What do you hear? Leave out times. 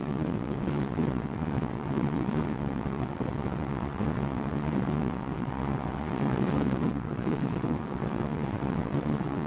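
A car driving steadily along a road: a constant low rumble of tyre and engine noise mixed with wind noise.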